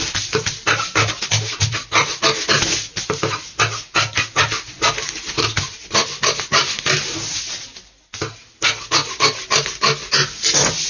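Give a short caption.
Large scissors snipping along the edge of a quilted panel of cloth layered over a plastic sack, trimming it straight.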